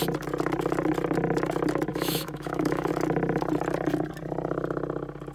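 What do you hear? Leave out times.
Soprano saxophone fitted with plastic tube extensions, played in an extreme low range.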